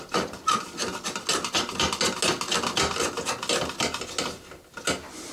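A light bulb being screwed into a bathroom exhaust fan's light socket: a quick run of rasping, scraping strokes, several a second, as it is twisted in by hand. It stops about four seconds in.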